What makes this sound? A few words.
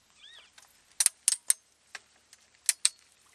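bird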